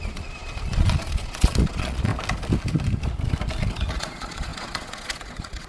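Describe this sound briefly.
Plastic wheels of a toy ride-on Jeep crunching and rattling over gravel as it is pushed, a run of irregular clicks.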